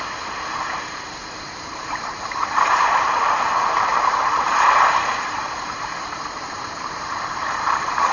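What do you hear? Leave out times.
Small sea waves washing up and draining back over a pebble beach.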